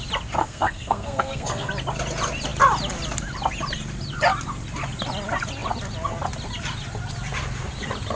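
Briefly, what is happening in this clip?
Flock of chickens and chicks clucking and calling as they feed, with many short scattered ticks mixed in.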